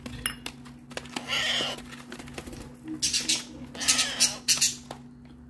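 Baby parrot chicks giving short, raspy begging squawks while being hand-fed formula: one about one and a half seconds in, then several in quick succession around three and a half to four and a half seconds in.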